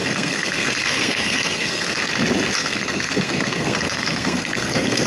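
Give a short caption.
Bicycle tyres rolling over a gravel path: a continuous crackle and crunch of small stones.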